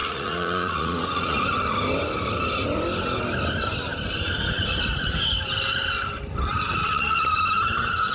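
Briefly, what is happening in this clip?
Nissan S15 200SX drifting: its tyres screech almost without break while the turbocharged SR20DET four-cylinder revs up and down.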